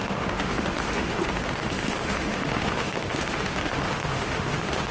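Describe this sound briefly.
Steady rain falling, a dense patter of drops.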